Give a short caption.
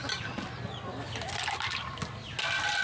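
Metal ladle clinking against a glass jar as a drink is ladled out into a cup, in short sharp clinks. Chickens call in the background.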